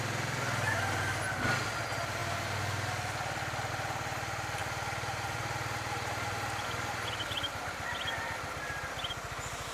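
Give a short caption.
Motorcycle engine running steadily with an even low putter.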